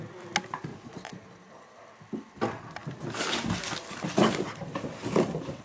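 Chinese crested puppies playing: a few small clicks at first, then a busier run of scuffling and scrabbling from about two and a half seconds in.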